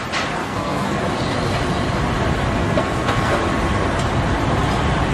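Steady street noise with a low rumble of passing traffic and a few light clicks near the start.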